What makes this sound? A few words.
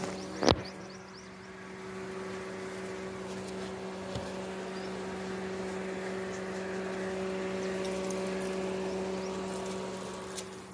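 engine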